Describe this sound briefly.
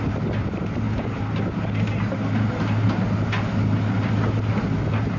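Cruising catamaran's diesel engines running steadily as a low, even hum under load, its propellers churning the water while it manoeuvres onto the dock, with some wind on the microphone.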